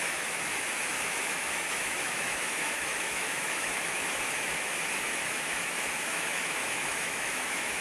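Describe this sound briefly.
Heavy rain falling on a wet paving-block car park: a dense, steady hiss of rain without a break.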